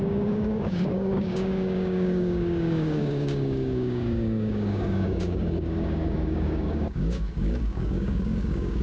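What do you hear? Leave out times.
Kawasaki Ninja ZX-10R inline-four engine running under the rider.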